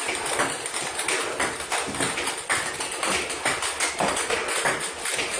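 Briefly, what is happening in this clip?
Empire A8 table tennis robot running: a rapid, irregular stream of clicks and clacks from ping-pong balls being fed out, bouncing and rattling back through the collecting net, over a steady hiss.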